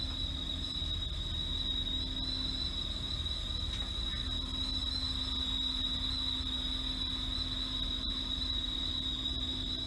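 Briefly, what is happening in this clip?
Steady low drone of a fishing boat's engine and machinery heard inside the cabin, with a constant low hum and a high whine running over it.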